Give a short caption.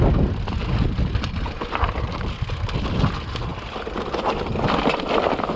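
Electric mountain bike riding over a loose, rocky trail: tyres crunching over stones and the bike clattering with constant irregular knocks, with wind rushing on the microphone.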